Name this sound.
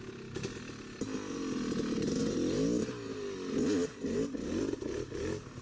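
dirt bike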